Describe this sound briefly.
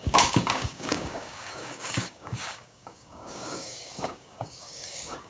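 A carbon steel whittling knife being handled and worked on a sharpening stone: quiet rubbing and short scrapes.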